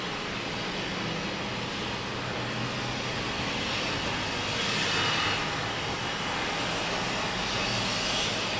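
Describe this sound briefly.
Crawler-mounted pile driver rig's engine running steadily.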